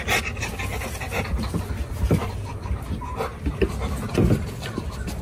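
A dog panting softly, with faint rustling in straw and one sharper knock about four seconds in.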